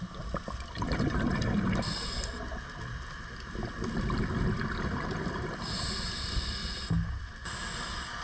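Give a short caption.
Muffled underwater noise heard through a camera housing while diving.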